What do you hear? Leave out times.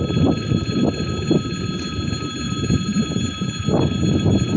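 Wind gusting against the microphone, a low rumble that swells and fades irregularly, with a faint steady high-pitched ringing held throughout.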